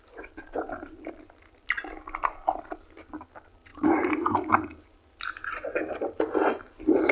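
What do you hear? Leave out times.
Close-up chewing of a mouthful of buckwheat and liver cutlets: soft, irregular wet mouth sounds, with a few faint clicks.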